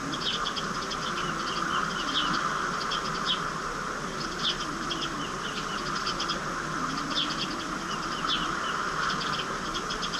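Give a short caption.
Insects buzzing steadily, with short high chirps repeating irregularly on top.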